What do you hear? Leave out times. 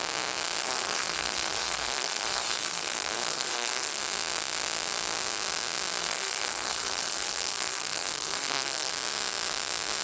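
MIG (gas metal arc) welding arc with .035 wire from an Everlast 221 set at 19 volts and 185 wire feed speed, burning continuously through a weave fill-and-cap pass on pipe. It is a steady, even hiss, strongest in the highs, with no breaks. The welder later judges the wire feed speed a little high for this pass, leaving the cap crowned slightly tall.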